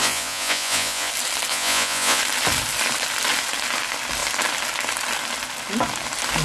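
Fried rice with egg, peas and carrots sizzling in a hot pan while a wooden spatula stirs and turns it, with frequent scrapes and clicks of the spatula against the pan.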